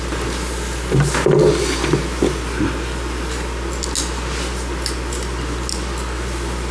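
Handling noises at a pulpit fitted with a microphone: one loud thump about a second in, with a few smaller knocks around it, then a few faint sharp clicks, over a low steady hum of room tone.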